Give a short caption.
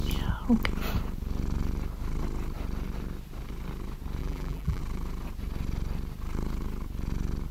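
A cat purring steadily, the low purr rising and falling in a regular rhythm.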